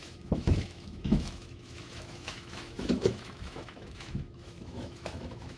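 Plastic packaging crinkling and rustling in irregular bursts as a small wrapped part is unwrapped by hand.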